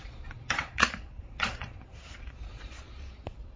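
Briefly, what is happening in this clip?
Irregular light clicks and knocks from handling a folded Brompton bicycle, about a dozen.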